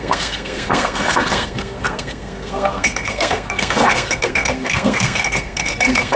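A metal teaspoon stirring a latte in a glass, clinking rapidly against the glass with a light ringing tone from about two and a half seconds in. Before that, a few rustles and flaps of magazine pages being turned.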